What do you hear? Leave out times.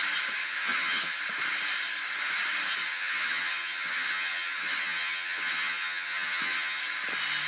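A few light knocks of handling wood on a workbench.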